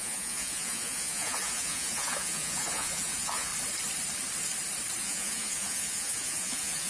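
Pond water churning and splashing as hooked freshwater pomfret thrash at the surface: a steady watery rush with a few small, sharp splashes.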